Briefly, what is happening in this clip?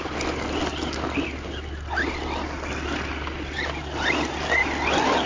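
Brushless electric motor of an Arrma Vorteks 4x4 RC stadium truck on a 3S battery, whining as it accelerates and lets off over dirt, its pitch rising and falling with the throttle.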